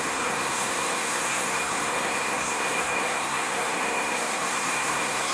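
Irish Rail 22000 Class diesel multiple unit's underfloor diesel engines running, a steady hum with a thin high whine held throughout.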